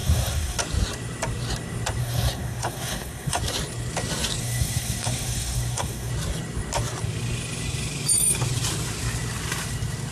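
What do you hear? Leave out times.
Razor blade scraper working on window glass.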